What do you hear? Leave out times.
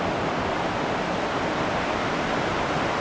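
Steady rush of flowing river water.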